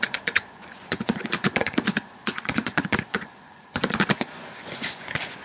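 Typing on a computer keyboard: quick runs of keystroke clicks for the first four and a half seconds, entering a search query, then only faint sounds near the end.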